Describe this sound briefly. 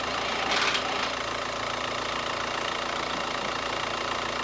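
A car engine idles steadily.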